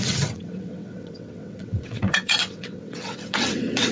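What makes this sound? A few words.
spoon and pan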